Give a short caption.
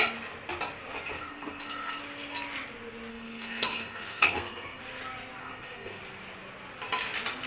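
Aluminium pressure cooker and a spoon clinking and scraping against a steel bowl as popcorn is tipped and scraped out.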